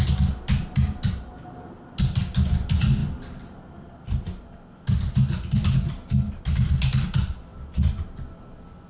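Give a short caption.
Typing on a computer keyboard.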